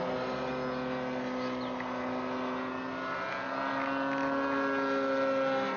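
Engine of a radio-controlled model aeroplane running in flight at a steady pitch, growing louder about four and a half to five and a half seconds in.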